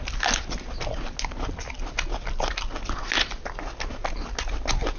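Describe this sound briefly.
Crisp raw apples being bitten and chewed.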